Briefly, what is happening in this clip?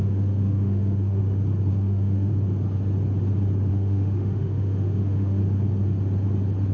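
ATR 72-500's Pratt & Whitney PW127 turboprop and six-blade propeller heard from inside the cabin beside the engine, a loud steady drone with a deep unchanging hum, during the climb after takeoff.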